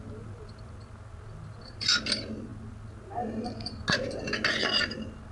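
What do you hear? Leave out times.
A metal spoon clinking and scraping against a steel bowl while toppings are spooned onto chaat.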